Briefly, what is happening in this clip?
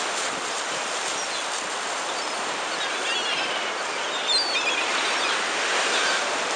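Rough sea surf at high tide breaking and washing against the seafront, a steady rushing.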